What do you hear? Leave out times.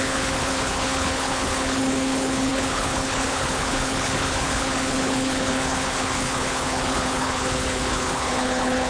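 A model airplane's motor and propeller heard from on board in flight: a steady, loud droning pitch with a ladder of overtones over constant wind rush.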